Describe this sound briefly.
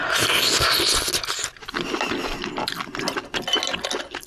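Close-miked eating sounds of someone eating cooked surf clams.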